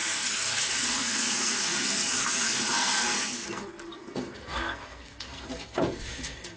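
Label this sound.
water tap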